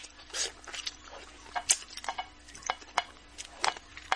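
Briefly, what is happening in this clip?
Close-up eating sounds: wooden chopsticks clicking against a plate and a small steel bowl, with chewing and sucking on pieces of spicy braised fish.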